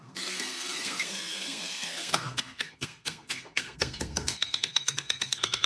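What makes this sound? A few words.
chisel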